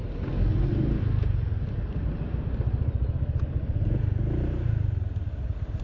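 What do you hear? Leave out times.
Honda PCX scooter's single-cylinder four-stroke engine running as it is ridden, with steady road and wind noise on the microphone.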